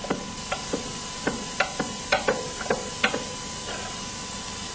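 Chef's knife chopping ham on a cutting board: short, uneven taps of the blade against the board, about two a second, with a pause of about a second and a half before two last taps near the end.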